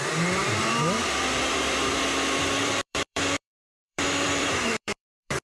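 Countertop blender running with a steady whir, labouring on a thick mix of precooked broccoli and sour cream that has too little liquid. The sound drops out completely several times in the second half.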